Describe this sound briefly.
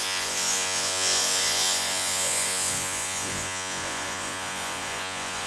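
City street background noise.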